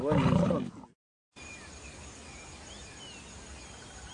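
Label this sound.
lion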